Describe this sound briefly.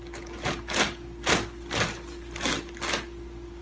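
Thin plastic toilet-paper wrapper crinkling in short bursts as a cat moves its head about inside it.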